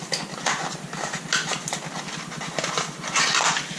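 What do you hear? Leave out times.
Small cardboard box and its contents being handled and unpacked: irregular rustles, scrapes and sharp clicks, a few louder knocks among them. A low steady hum runs underneath.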